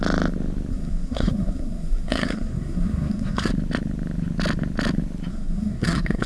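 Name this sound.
cat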